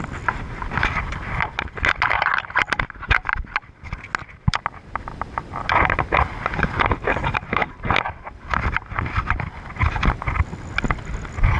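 Irregular clicking and scraping from a spinning rod and reel being cranked and handled while a hooked redfish is played, coming in clusters rather than a steady rhythm.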